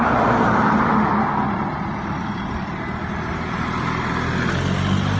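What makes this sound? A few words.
car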